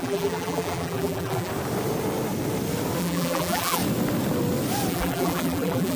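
FPV quadcopter's motors and propellers whining, the pitch sliding down and then up with the throttle and jumping sharply for a moment about four seconds in, under loud wind rush on the onboard camera's microphone.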